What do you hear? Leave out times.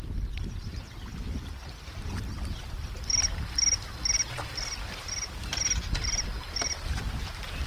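Wind buffeting the microphone with a heavy, uneven low rumble.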